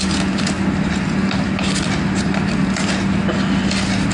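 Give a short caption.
Sheet of origami paper being handled and folded by hand: soft rustling with scattered crisp crinkles and clicks.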